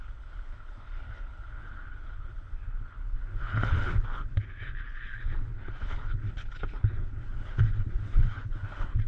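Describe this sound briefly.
Wind buffeting the microphone of a helmet-mounted GoPro and skis scraping over hard-packed snow during a fast descent of a steep slope. The rushing and scraping swell and fade unevenly, with a few sharp scrapes.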